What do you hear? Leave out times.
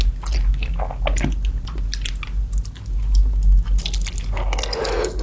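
Close-up chewing of sauced Korean fried chicken (yangnyeom chicken): crunchy, crackling bites of the fried coating, chewed with the mouth closed, in irregular clicks throughout.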